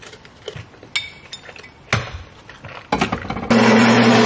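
Small clicks and knocks of items being handled, then about three and a half seconds in an automatic bean-to-cup espresso machine starts running loudly with a steady whir and a low hum.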